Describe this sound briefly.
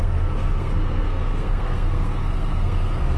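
Truck's diesel engine running steadily, heard from inside the cab while driving: a low, even rumble.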